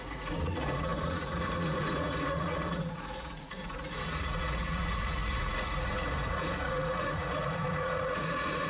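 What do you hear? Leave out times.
Handheld power tool with an abrasive attachment running steadily against the steel neck of a rusty shovel, with a steady high whine.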